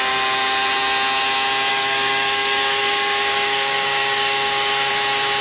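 Onboard sound of a 1995 Ferrari Formula One car's 3.0-litre V12 engine running at high revs under full throttle, a high-pitched, steady note. The note breaks briefly near the end.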